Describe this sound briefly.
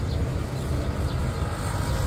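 Street traffic.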